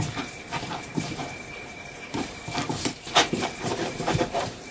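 Gloved hands tossing and squeezing raw chicken pieces in starch and flour in a glass bowl: soft, irregular rustling and squishing with light clicks, coating the meat in batter powder.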